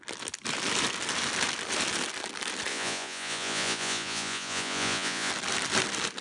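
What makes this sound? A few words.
plastic bag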